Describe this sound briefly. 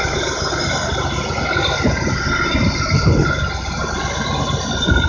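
1972 Chevrolet Corvette V8 idling steadily after its first start in a while, heard at the exhaust.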